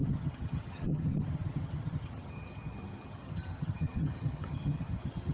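Wind gusting on the microphone, in irregular low rumbles. A few thin, high ringing tones sound faintly near the middle.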